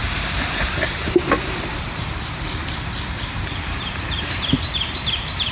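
A sharp wooden knock about a second in, with a lighter one right after, as a wooden lid is set down onto a hollowed cedar log. Near the end a bird sings a quick run of falling chirps over faint outdoor ambience.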